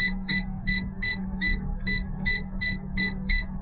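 Air fryer's touch control panel beeping once with each press of the temperature-down button, about a dozen short high beeps at roughly three a second as the setting steps down five degrees at a time. A steady low hum runs underneath.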